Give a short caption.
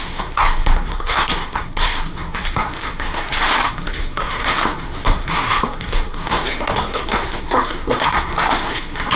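Hockey trading-card pack wrappers being torn open and crinkled by hand, with cards slid out and shuffled.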